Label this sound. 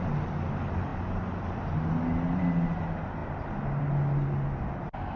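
road traffic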